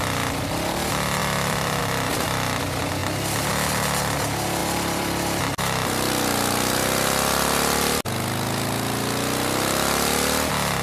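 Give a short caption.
Car engine running and revving, its pitch rising and falling several times between steadier stretches.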